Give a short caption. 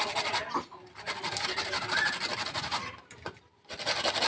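Carrots being grated by hand on a metal box grater: a continuous rasping of quick back-and-forth strokes.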